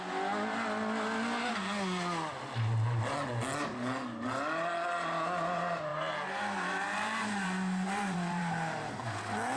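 Rally car engine at full racing revs through a tight bend. The engine note drops as the car brakes and shifts down, with a heavy low blip about three seconds in, then climbs and holds as it accelerates away. Near the end the revs drop again as the next rally car comes into the bend.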